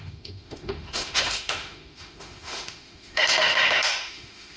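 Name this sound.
timing chain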